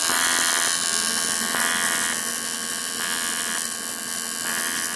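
AC TIG welding arc on an aluminium cylinder head, running pulsed at about 135 amps: it strikes abruptly and runs as a steady electric buzz that swells and eases in regular pulses.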